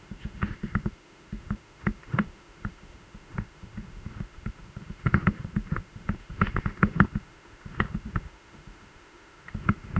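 A bicycle rattling and knocking irregularly as it rolls over uneven road surface, with busier clusters of knocks about halfway through and again near the end.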